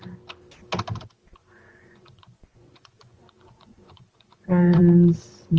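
Computer keyboard being typed on: scattered single key clicks as a word is typed out. Near the end, a voice holds a drawn-out word.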